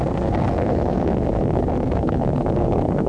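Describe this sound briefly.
Falcon 9 first stage's nine Merlin 1D engines during ascent, a deep, steady rumbling exhaust noise.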